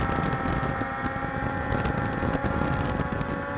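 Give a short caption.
Walkera Scout X4 quadcopter's electric motors and propellers giving a steady multi-tone buzz from the onboard camera, wavering slightly in pitch as the drone manoeuvres.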